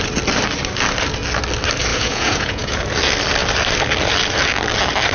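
Inflated latex modelling balloon being handled and twisted, the rubber rubbing and creaking against fingers and against itself, with a sharp tick about four seconds in.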